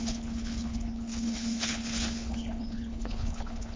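A steady low hum with scattered rustles and clicks, and a few faint high bird chirps near the end.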